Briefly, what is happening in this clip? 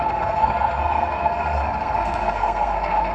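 The sound decoder in a Class 08 shunter model plays diesel engine sound through the model's small onboard speaker: a steady, tinny engine drone with little bass that slowly grows quieter.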